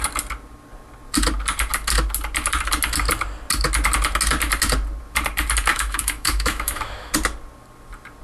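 Typing on a computer keyboard in several quick runs of keystrokes with short pauses between them, and only a few keystrokes near the end.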